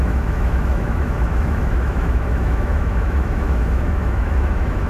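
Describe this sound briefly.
Volvo 940 Turbo's turbocharged four-cylinder cruising at highway speed, heard from inside the cabin as a loud, steady low rumble of engine, tyres and wind.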